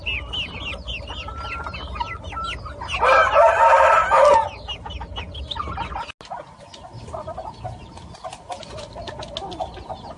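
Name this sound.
chicken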